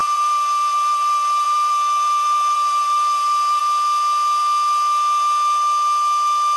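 Metal lathe running a light cut along a 12L14 steel test bar: a steady high-pitched whine with overtones.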